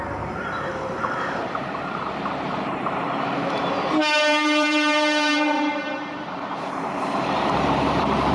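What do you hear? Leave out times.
ICF self-propelled inspection car approaching on the track, its under-slung diesel power pack and wheels making a low rumble.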